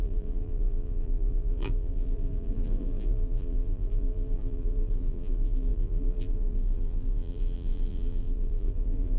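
Combine harvester's diesel engine running steadily, heard from inside the cab as the machine creeps up to a header. A sharp click comes about one and a half seconds in, and a brief hiss about seven seconds in.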